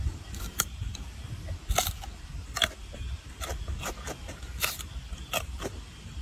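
Rhesus macaque biting and chewing a raw cucumber: irregular crisp crunches, about one a second, over a low rumble.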